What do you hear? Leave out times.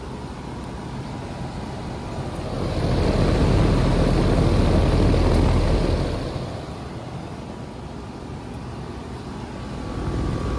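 Outdoor air-conditioning units running with a steady low hum.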